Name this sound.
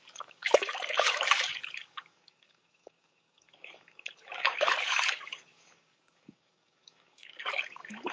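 splashing water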